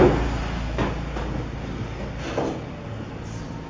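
Pine wood pieces and a clamp being handled on a workbench: one sharp wooden knock just after the start, a softer knock about a second later and a fainter one past the halfway mark, over a low steady hum that fades about halfway through.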